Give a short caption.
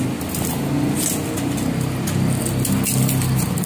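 Small knife nicking and peeling the dry papery skins off small red onions, with scattered sharp clicks and faint crackles over a steady low background noise.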